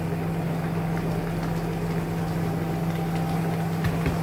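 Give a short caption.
Steady hum of a kitchen appliance motor, with one strong low tone.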